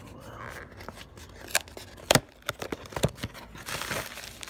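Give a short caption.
Unpacking a mailing parcel: a cardboard shipping box opened with several sharp snaps and knocks.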